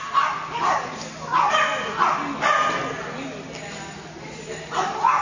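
Small dog yipping and barking: a quick run of short, high yips in the first three seconds, a pause, then two more near the end.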